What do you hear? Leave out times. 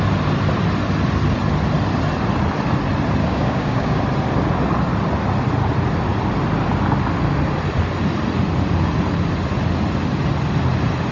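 Airbus A320 airliner's CFM56 jet engines passing high overhead, heard as a steady distant low rumble.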